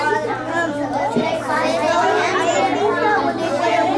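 Overlapping chatter of many children talking at once, with no single voice standing out. A low steady hum runs underneath, and there is one short click about one and a half seconds in.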